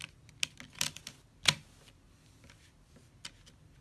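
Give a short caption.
Plastic Blu-ray case and disc being handled.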